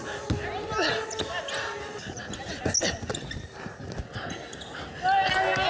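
A basketball dribbled on a court: a few separate bounces, two close together at the start and a louder one about halfway through. Faint player voices underneath, with a voice coming up near the end.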